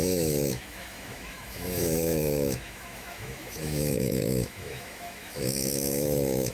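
French bulldog snoring: four snores about two seconds apart, each about a second long.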